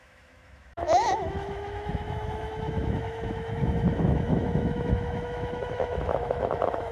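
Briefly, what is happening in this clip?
Electric scooter's motor whining steadily under a dense rumble and rattle of small wheels on asphalt, heard up close from a camera mounted on the scooter.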